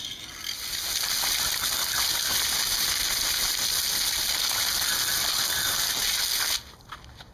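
A jet of water from a hose hitting a cast iron muffin pan, rinsing off the old seasoning and grime loosened by electrolysis. The spray runs steadily and cuts off suddenly near the end.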